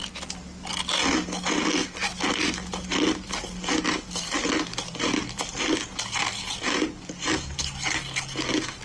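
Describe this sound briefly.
Close, crisp crunching of shaved, refrozen ice being chewed, mixed with a metal spoon scraping and scooping through the ice in a plastic tray. The crunches come thick and fast.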